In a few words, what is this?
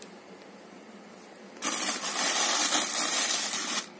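fabric rustling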